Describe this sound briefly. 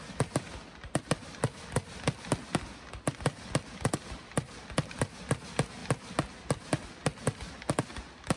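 Aerial fireworks shells bursting. A few separate bangs come first.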